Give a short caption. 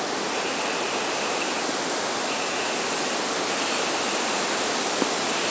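Steady hiss of outdoor background noise.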